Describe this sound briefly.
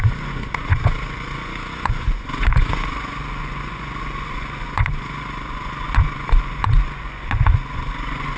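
Dirt bike engine running as it is ridden over a bumpy dirt trail, the engine note rising and falling, with frequent thumps and knocks from the rough ground throughout.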